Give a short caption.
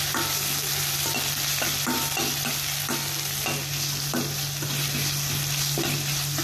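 Sliced onions sizzling in hot oil with a mustard-seed and urad-dal tempering in a metal pan, stirred with a spoon that clicks and scrapes against the pan at irregular moments.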